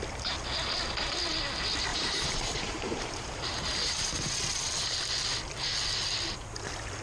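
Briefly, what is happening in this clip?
Steady rush of a fast-flowing river over stones, with scattered clicks and rubbing noises close to the microphone.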